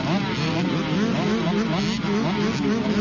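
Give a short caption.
A lineup of small two-stroke KTM youth motocross bikes revving at the starting gate. Many throttles blip at once in overlapping rising and falling wails while the riders wait for the gate to drop.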